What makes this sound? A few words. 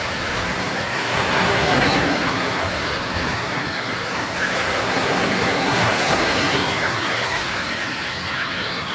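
waves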